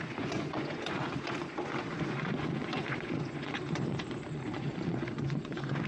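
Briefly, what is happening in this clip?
Bicycle tyres rolling over rough, cracked asphalt and grit: a steady rumble with many small crackles and pops.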